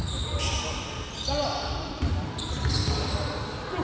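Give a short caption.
A basketball being dribbled and bouncing on the hardwood floor of a large gym during a youth game, with players' footsteps and voices calling out over it in the echoing hall.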